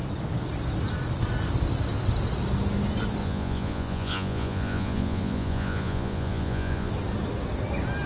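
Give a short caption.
Greylag geese calling in flight as a skein passes over, with a steady low rumble underneath.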